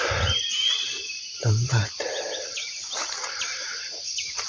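Steady high-pitched insect chorus, with short bird chirps over it: one about a second in and several more in the second half.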